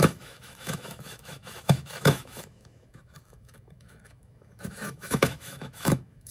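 Scissors cutting along the edge of a cardboard shipping box: a run of sharp snips and scraping cuts, a pause of about two seconds midway, then another run of snips.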